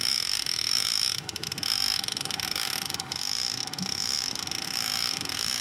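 Trolling reel being cranked steadily as a hooked king salmon is reeled in, with a boat motor running underneath.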